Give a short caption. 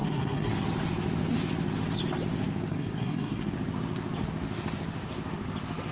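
An engine running nearby with a steady low hum that slowly fades away.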